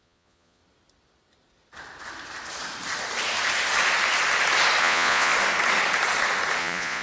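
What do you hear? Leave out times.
Audience applauding.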